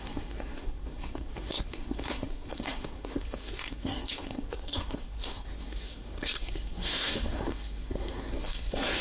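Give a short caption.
Close-miked eating sounds: a person biting into and chewing a large fried, crumb-coated bun, with many small crisp clicks and wet mouth sounds and a handful of louder crunching bites spread through.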